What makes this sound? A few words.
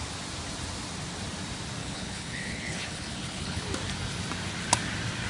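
tennis racket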